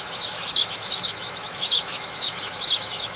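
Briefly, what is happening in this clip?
Spanish sparrows chirping.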